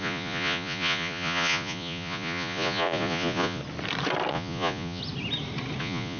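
Small metallic clicks of 9mm cartridges being pushed one at a time into a 10-round SCCY pistol magazine, with a couple of louder bursts of handling clatter midway.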